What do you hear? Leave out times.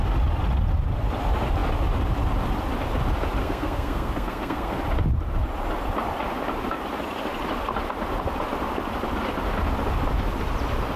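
British Rail Class 33 diesel-electric locomotive D6515, with its Sulzer eight-cylinder engine, running as it hauls a passenger train towards the listener, with the sound of wheels on the rails.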